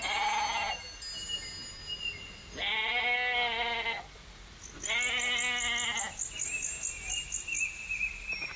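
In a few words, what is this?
sheep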